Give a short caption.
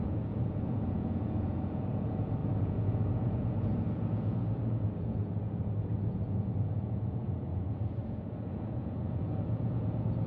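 Mercedes-Benz Citaro C2 Euro 6 city bus under way between stops, its diesel engine and drivetrain running steadily.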